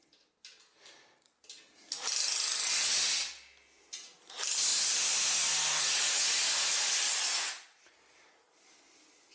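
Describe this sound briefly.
Cordless drill boring into pumice-block masonry through a metal drywall profile for wall plugs.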